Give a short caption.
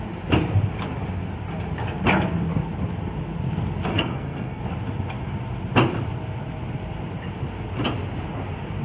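Diesel engines of hydraulic excavators and dump trucks running steadily.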